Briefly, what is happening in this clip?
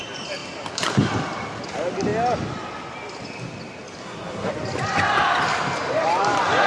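Badminton rally: rackets hitting the shuttlecock in sharp, quick strokes. A loud burst of crowd cheering follows the winning point and cuts off abruptly. Later a long swell of crowd cheering and shouting runs through the next rally.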